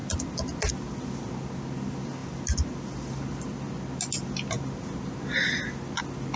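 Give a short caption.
Sparse, faint computer mouse clicks and a few keyboard keystrokes, single sharp clicks spaced out at irregular intervals.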